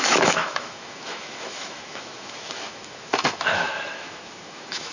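Handling noise in a small room: a short rustle just after the start, then low room hiss, with a sharp click about three and a half seconds in and a smaller one near the end.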